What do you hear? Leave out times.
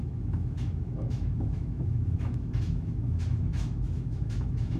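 Footsteps stepping up and down carpeted stairs in a steady exercise rhythm.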